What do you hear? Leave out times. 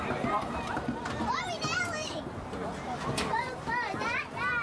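Overlapping, indistinct shouting and chatter of players' and spectators' voices.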